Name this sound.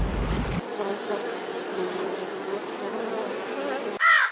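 crow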